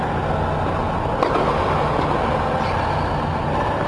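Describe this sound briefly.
Steady loud hum and rush of air from the blower fans of an air-supported tennis dome.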